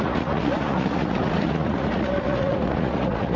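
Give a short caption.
Yamaha XJ6's 600 cc inline-four engine and exhaust running under way as the motorcycle is ridden, a steady, dense engine note heard from the rider's seat.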